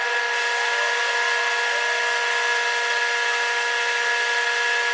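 A steady background whir made of several held tones over a soft hiss, unchanging throughout.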